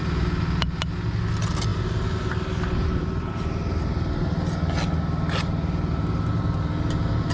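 An engine running steadily with a low hum, with a few sharp clinks and scrapes over it, about a second in and again around five seconds.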